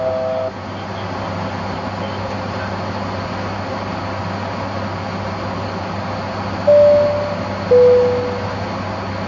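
Steady cockpit drone of an ATR 72 turboprop airliner in cruise: engine and propeller noise with a constant low hum and a faint high whine. A held tone stops about half a second in, and two short, loud tones sound about a second apart near the end, the second sliding slightly down.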